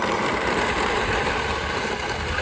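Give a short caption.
A radio-controlled Tamiya MF-01X car with a 15-turn HPI brushed motor is set down on tarmac with a sharp clack.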